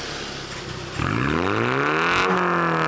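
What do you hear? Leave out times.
BMW 430i's B48 turbocharged 2.0 L four-cylinder breathing through a Fi valvetronic catback exhaust with catless downpipes, blipped repeatedly from idle so the note rises and falls with each rev. A few sharp cracks come between the revs.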